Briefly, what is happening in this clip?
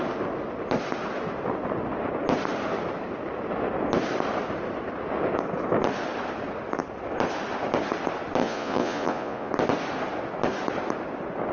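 Fireworks going off in quick succession.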